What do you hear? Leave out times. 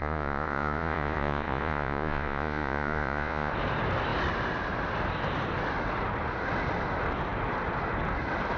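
RC model Cessna 350 in flight, heard from a camera on its wing: a steady rush of air mixed with the drone of the motor and propeller. The whine wavers up and down in pitch as the throttle changes.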